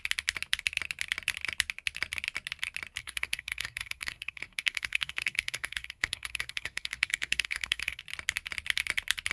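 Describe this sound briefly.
Rapid, continuous typing on an Arc60 mechanical keyboard fitted with a polycarbonate plate and Sarokeys Strawberry Wine switches.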